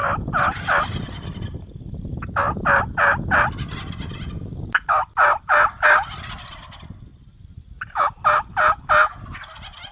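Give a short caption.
Wild turkey hens yelping.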